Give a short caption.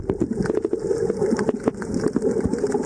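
Underwater noise.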